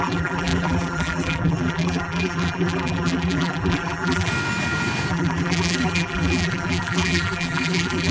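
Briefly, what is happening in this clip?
Freight train of covered hopper cars rolling past at speed, its wheels clattering steadily over the rails, with several steady high ringing tones over the rumble.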